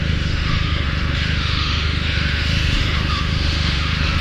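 A flock of gulls calling, many overlapping cries at once, over the steady low hum of a fishing boat's engine running.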